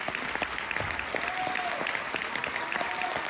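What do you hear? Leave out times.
Theatre audience applauding, with many sharp individual claps standing out.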